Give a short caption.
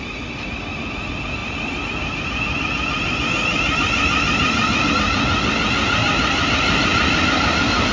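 Electric trains at a station platform.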